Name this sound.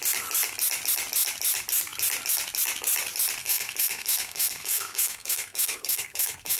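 spray bottle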